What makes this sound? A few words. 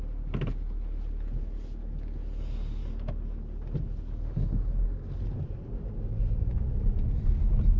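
car engine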